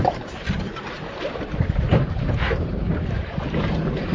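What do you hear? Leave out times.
Wind buffeting the microphone over the steady noise of a boat at sea, with scattered knocks from handling the rod and reel while a fish is reeled in.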